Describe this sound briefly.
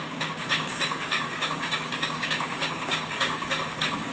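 Pomeranian puppy panting steadily in a quick, even rhythm.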